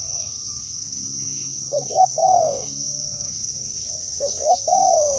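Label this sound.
dove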